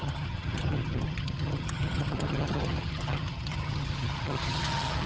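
Wind buffeting the microphone of a GoPro Hero7 riding on a moving motorbike in rain, a loud steady rumble, with scattered sharp ticks of raindrops striking the camera.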